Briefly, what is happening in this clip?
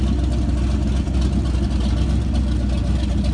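A 540-cubic-inch, 700 hp big-block V8 in a 1989 28-foot Warlock powerboat runs steadily on a garden hose, with a deep exhaust rumble that stays even and does not rev. Cooling water splashes out of the transom exhaust outlets.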